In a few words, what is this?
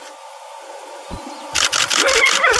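camera shutter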